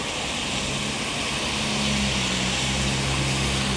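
Heavy rain falling steadily. A low, pitched hum builds about a second in and cuts off abruptly near the end.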